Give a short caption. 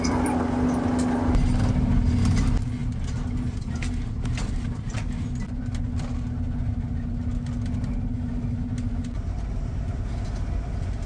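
A goods truck's diesel engine running as it drives, heard from inside the cab: a steady drone with road rumble.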